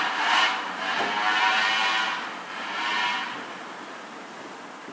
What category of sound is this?
Soundscapes > Urban